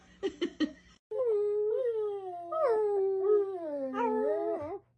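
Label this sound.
dog howl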